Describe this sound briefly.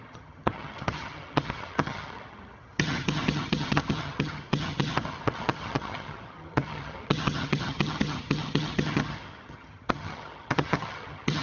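Fireworks going off.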